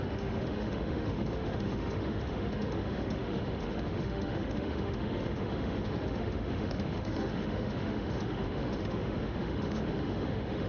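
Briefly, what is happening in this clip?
Steady low rumble and rush of an E5 series Shinkansen running at speed, heard from inside the passenger cabin.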